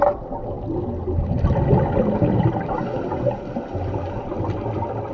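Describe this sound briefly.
Underwater ambience picked up by a diving camera: a continuous rushing, gurgling water noise that swells and fades, with a faint steady hum underneath.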